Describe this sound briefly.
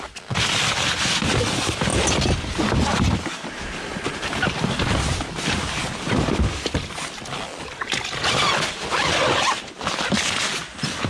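Hands handling a large nylon outboard bag on an inflatable boat: rustling and dragging fabric with irregular knocks and thunks.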